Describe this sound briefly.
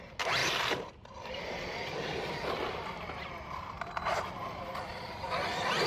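Arrma Outcast 8S brushless RC truck driven in repeated bursts of throttle. The motor and drivetrain whine rises and falls with each burst, along with tyre noise on concrete.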